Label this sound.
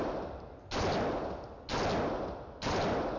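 gunshots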